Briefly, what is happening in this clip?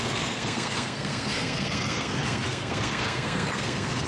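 Freight train tank cars rolling past at close range: a steady rumble of steel wheels on rail with clickety-clack over the rail joints.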